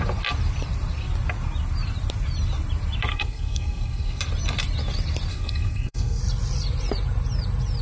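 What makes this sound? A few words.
goose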